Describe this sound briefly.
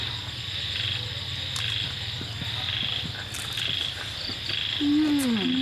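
Night chorus of frogs and insects.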